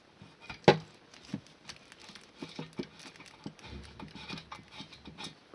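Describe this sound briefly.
Handling noise of a moped exhaust being reassembled: scattered light clicks and metal knocks as the silencer cartridge is pushed back into the exhaust pot by hand.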